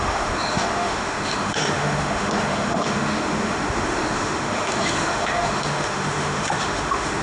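Close-miked eating sounds: scattered small wet clicks and smacks as sticky rice is taken by hand and chewed, the sharpest click about one and a half seconds in.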